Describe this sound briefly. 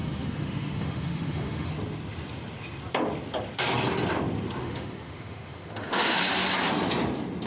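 Steady low rumble aboard a river car ferry.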